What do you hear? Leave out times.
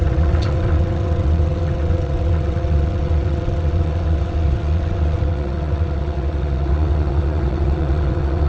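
Motor yacht's engine running at low speed with a steady low drone.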